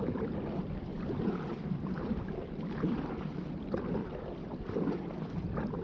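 Paddle strokes and water splashing and sloshing along the hull of a sit-on-top kayak riding low with two people aboard, with water washing in over the deck. Wind rumbles on the microphone.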